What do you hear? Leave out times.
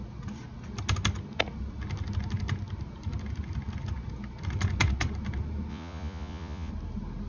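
Keys of an EPSON Direct Endeavor NY40S laptop keyboard being pressed in short runs of clicks with pauses between them, each key tested in turn for its sound and feel.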